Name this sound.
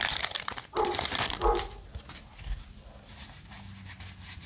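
foil wrapper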